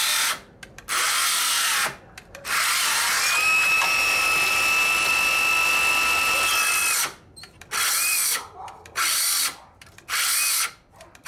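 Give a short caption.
DeWalt 12V XTREME brushless 5-3/8-inch cordless circular saw running and crosscutting 2x4s, with a high whine and brief breaks between cuts.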